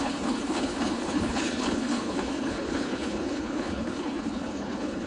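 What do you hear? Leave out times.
Freight cars of a CSX train rolling past close by: steel wheels running over the rails in a steady, continuous noise.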